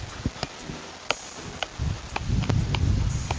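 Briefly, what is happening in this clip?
Soccer ball being juggled.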